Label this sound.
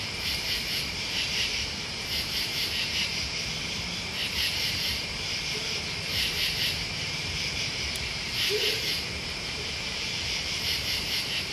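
cricket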